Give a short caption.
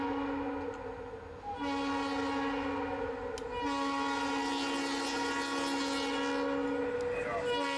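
Diesel freight locomotive air horn sounding a series of long blasts, several chime tones at once, as the train approaches and passes a grade crossing. Under the horn the train's cars clatter over the rails.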